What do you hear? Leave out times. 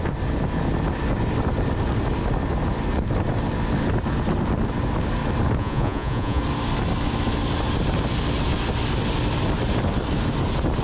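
Steady rush of wind over the microphone while riding a Motolux MTX 125 motorcycle at highway speed on a wet road.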